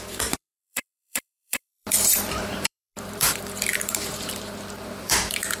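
Eggs being cracked on a wooden cutting board: a series of sharp taps and cracks, chopped into short bits with dead silence between them for the first three seconds. After that, a steady low hum runs under more sharp cracks and clicks.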